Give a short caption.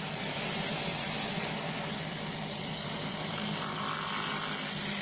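A 5000 psi power washer running steadily: an engine's even hum under the hiss of high-pressure water spraying concrete.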